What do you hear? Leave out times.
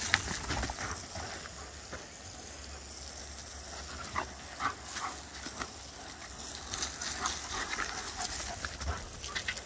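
Giant schnauzer puppy panting as it plays around a garden hose spraying water.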